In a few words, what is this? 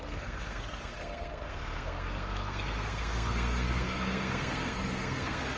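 excavator engine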